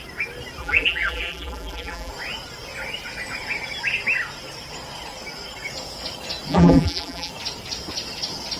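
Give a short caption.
Birds chirping at dawn.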